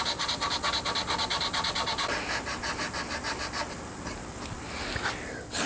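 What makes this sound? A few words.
file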